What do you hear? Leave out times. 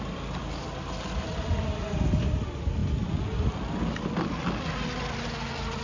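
Kids' 24V battery-powered electric drift go-kart driving: its electric motors whine.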